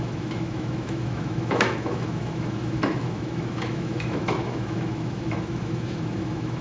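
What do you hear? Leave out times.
Stiff tulle rustling and crackling in scattered small clicks as it is pulled and hand-stitched with a needle and thread.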